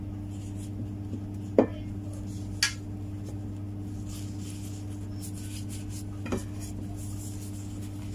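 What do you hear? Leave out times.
A metal spoon clinking a few times against a stainless steel colander as lumpia filling is scooped out.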